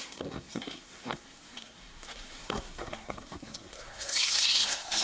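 Stones knocking and scraping on a concrete slab as they are set down one by one to build a hearth, as a few separate sharp knocks. A longer hissy scrape comes about three and a half seconds in, together with a brief wavering call near the end.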